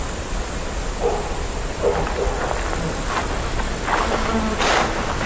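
A steady, high-pitched chirring of insects stridulating in summer grass, with scattered soft rustles and a low rumble beneath.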